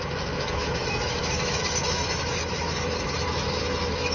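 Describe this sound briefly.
Heavy diesel engine of a Shantui DH17C2 bulldozer running steadily under work.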